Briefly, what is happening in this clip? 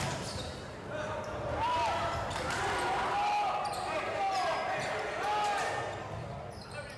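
Indoor volleyball rally in a gymnasium: sharp hits of the ball among short squeaks and shouted calls, with voices throughout, all echoing in the large hall.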